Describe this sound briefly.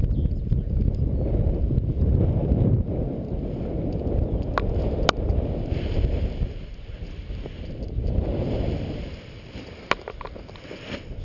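Wind buffeting a head-mounted camera's microphone in gusts that swell and fade, with a few sharp clicks.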